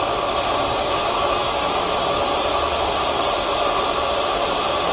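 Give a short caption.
Oxy-fuel bench torch burning with a steady hiss.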